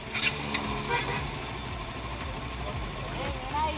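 Bajaj Pulsar NS200's single-cylinder engine idling at a standstill, a low steady hum. Faint voices can be heard near the end.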